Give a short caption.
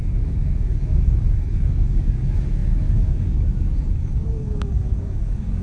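Steady low rumble of a car's engine and tyres on the road, heard from inside the cabin while driving slowly.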